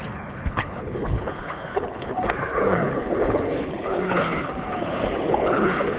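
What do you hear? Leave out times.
Sea water sloshing and gurgling right at the microphone in the shore break, with wind on the microphone.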